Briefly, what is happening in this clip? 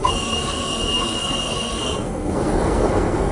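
LNER V2 steam locomotive 'Green Arrow' running with its train.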